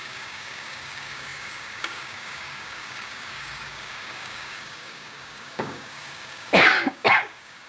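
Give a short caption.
Onion-and-spice masala sizzling steadily in hot oil in a frying pan as raw bottle gourd chunks are added.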